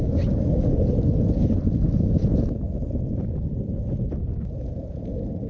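Strong wind buffeting the microphone in a snowstorm: a loud, low rumble that eases a little about two and a half seconds in.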